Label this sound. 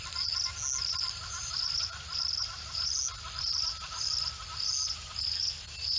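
cricket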